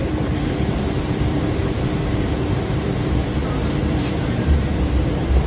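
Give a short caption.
RER A suburban train running along the track, heard from inside the carriage.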